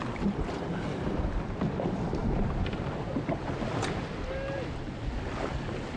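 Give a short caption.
Wind buffeting the microphone over choppy sea water lapping against a small boat's hull, with scattered light knocks and clicks.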